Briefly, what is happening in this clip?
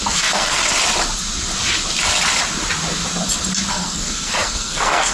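Hands washing and scrubbing in a plastic basin of water, with irregular small splashes and rubbing sounds.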